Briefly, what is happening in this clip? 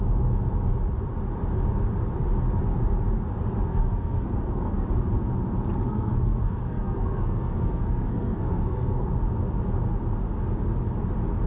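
Steady low rumble of a car driving at road speed, heard from inside the cabin: engine and tyre noise on a dual carriageway.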